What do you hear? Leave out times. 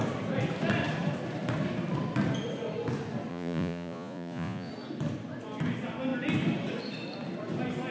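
Basketball bouncing on a hardwood gym floor during play, with indistinct calls from players and spectators echoing in the large hall.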